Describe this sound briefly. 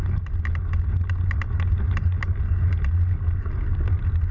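Steady, loud low rumble of riding fast along a bumpy dirt singletrack, with frequent sharp knocks and rattles from the trail's bumps. The rumble holds much the same over the whole ride.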